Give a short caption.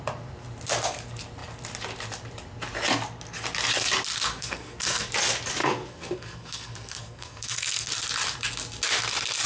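Trading cards and their foil pack wrappers being handled: sharp clicks and taps of cards, with several bursts of crinkling and tearing wrapper.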